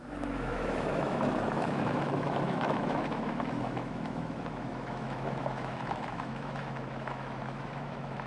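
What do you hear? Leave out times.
Mitsubishi ASX driving slowly, its engine running steadily under a crackle of tyres rolling over the track.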